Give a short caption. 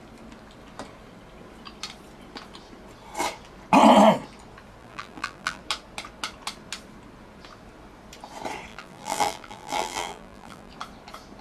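Eating at the table: utensils clicking and tapping against bowls and dishes in quick runs, broken by a few louder noises.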